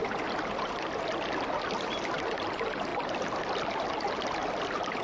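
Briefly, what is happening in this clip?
Water rushing steadily over a small cascading waterfall into a pool.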